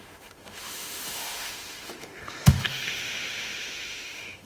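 Steam iron working a folded cotton strip on a quilted ironing pad: a hiss, then a loud thump about two and a half seconds in as the iron is stood up on its heel, followed by more hissing.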